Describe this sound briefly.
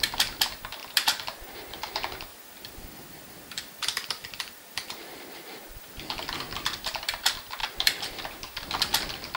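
Computer keyboard being typed on in short bursts of keystrokes, with brief pauses between the bursts.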